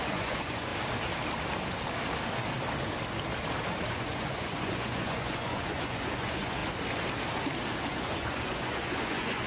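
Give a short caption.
Shallow, fast-flowing river rushing and churning over rocks, a steady loud rush of water.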